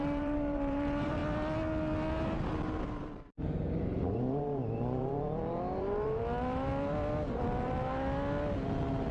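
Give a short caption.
Honda sport bike engine running at high revs under acceleration, its pitch climbing slowly through a gear and dropping at each upshift.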